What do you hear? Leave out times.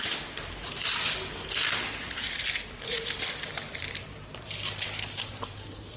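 Bible pages being turned and rustled close to the microphone: a string of soft, short paper swishes as the reader looks for a passage.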